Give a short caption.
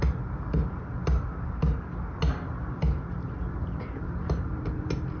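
Meat cleaver chopping through a pig carcass's rib cage on a wooden table. Three quick chops come first.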